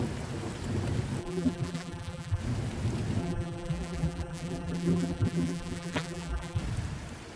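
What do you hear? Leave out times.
Thunder rumbling in repeated long rolls over a steady hiss of rain.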